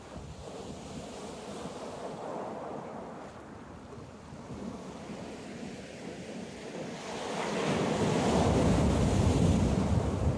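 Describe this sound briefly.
Surf breaking on a shingle beach.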